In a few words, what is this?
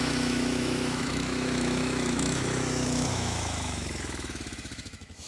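lawn scarifier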